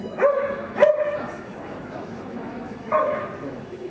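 A border collie barking three times in sharp, high barks, two close together about half a second apart and a third about two seconds later, as it runs an agility course.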